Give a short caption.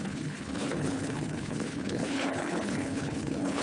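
Triumph Thruxton 1200's parallel-twin engine running through a TEC Raider stainless 2-into-1 exhaust.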